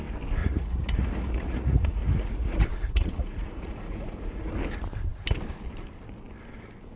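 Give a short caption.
Mountain bike riding fast down a dirt trail: wind buffeting the microphone and tyres rumbling over the ground, with a few sharp clacks from the bike over bumps.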